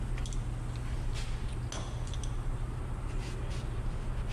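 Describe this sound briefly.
Scattered light metallic clicks and clinks of a ratchet and hand tools being handled, over a steady low hum.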